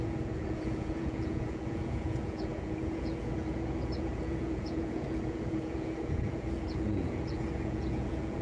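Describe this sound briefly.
Steady drone of a docked ship's machinery: a low rumble under a constant hum.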